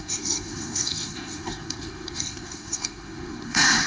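Fingers handling a plastic tube of glitter with faint rustling, then a single sharp snap about three and a half seconds in as its cap is opened.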